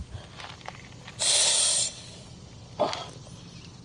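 A short burst of air hissing from a car tire's valve stem as the inflator's air chuck is pressed on, followed about a second later by a sharp click.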